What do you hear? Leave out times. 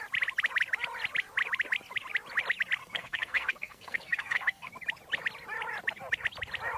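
Recorded common quail calls used as a quail-hunting lure: a dense, rapid chattering that runs almost without a break, pausing briefly a few times.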